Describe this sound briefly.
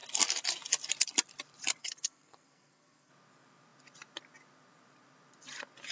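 Crinkling and rustling of plastic as trading cards and a clear plastic card holder are handled.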